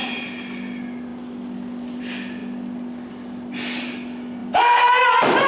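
Short, forceful breaths over a steady low hum, then a sudden loud, high, drawn-out shout about three-quarters through as a taekwondo board break is made. Clapping starts a moment after the shout.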